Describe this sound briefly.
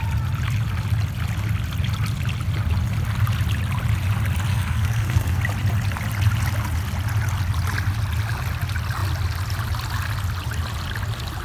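Shallow creek water running and trickling over a rock ledge: a steady rushing wash with a low rumble under it.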